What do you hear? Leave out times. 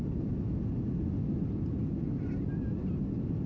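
Steady low rumble inside the cabin of an Airbus A330 jet airliner rolling along the ground with its engines running, heard from a seat over the wing.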